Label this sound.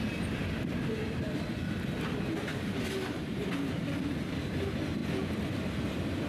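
freight train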